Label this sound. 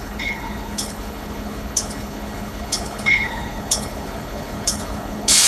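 heavy machinery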